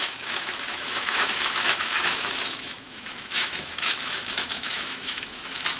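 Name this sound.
tissue paper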